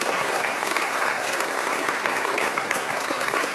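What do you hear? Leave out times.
Audience applauding, many people clapping without a break.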